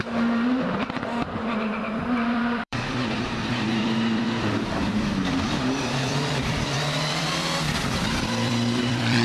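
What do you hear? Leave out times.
Rally car engines at hard throttle on a tarmac special stage, in a run of separate passes.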